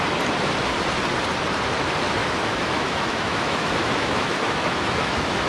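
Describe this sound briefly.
Shallow river water rushing steadily over a rocky riffle: a constant hiss of moving water.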